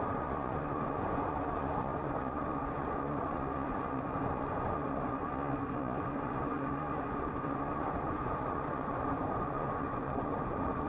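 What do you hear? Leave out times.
A motor vehicle on the move: steady engine hum under dense road and wind noise.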